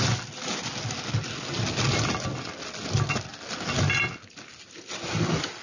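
A plastic bag crinkling and rustling as shelled walnuts are tipped out of it onto a plate, with irregular light clatter of the nuts landing.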